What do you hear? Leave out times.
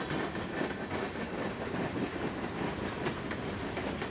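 Freight cars of a mixed freight train rolling past close by: a steady rumble and clatter of steel wheels over the rail joints.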